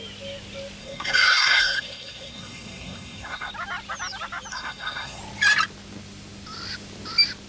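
Squawking, honking bird-like calls. There is one loud squawk about a second in, a quick run of chattering around four to five seconds, then several short sharp squawks.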